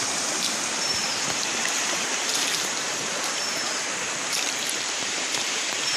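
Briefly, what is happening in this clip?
Swollen, muddy floodwater rushing steadily in a river over its banks.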